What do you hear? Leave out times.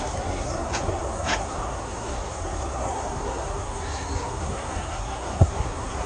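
Steady outdoor background noise with faint bird calls and a few light knocks.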